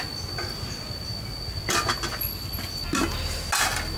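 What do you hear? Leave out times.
Kitchenware clinking and knocking now and then as it is handled, a dozen or so separate strikes at irregular intervals, over a steady high-pitched insect drone.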